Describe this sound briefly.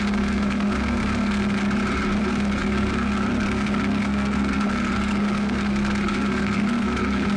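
John Deere 314 garden tractor's single-cylinder engine running steadily at an even speed, close up, with no revving.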